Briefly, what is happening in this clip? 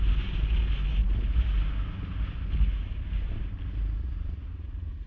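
Motorcycle riding in city traffic, heard from a bike-mounted action camera.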